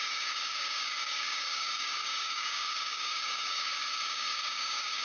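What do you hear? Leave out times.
Milling machine running and cutting a steel plate clamped to its table: a steady, high-pitched cutting noise with a constant whine.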